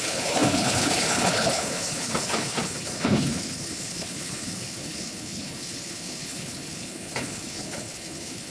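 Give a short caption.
Narrow-gauge steam tank locomotive hissing steadily as it moves slowly on a turntable, with scattered metallic clanks and knocks.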